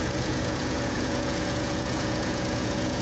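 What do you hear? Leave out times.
Massey Ferguson 240 tractor's three-cylinder diesel engine running steadily with a steady whine over it, powering a flour mill through its PTO shaft.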